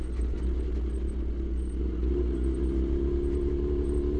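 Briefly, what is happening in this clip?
Kawasaki Ninja ZX-10R's inline-four engine running under way at low speed.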